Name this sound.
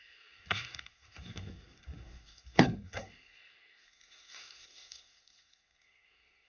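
rocks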